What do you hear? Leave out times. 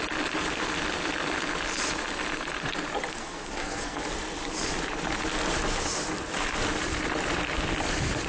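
Hardtail e-mountain bike riding a forest trail: continuous crackling tyre noise over the ground with a steady low hum.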